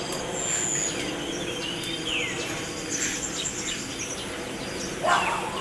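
Outdoor ambience: a steady background hiss with faint bird chirps, and one louder short call about four and a half seconds in.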